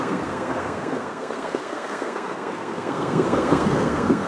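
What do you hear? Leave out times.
Small sea waves breaking and washing up onto a sandy beach.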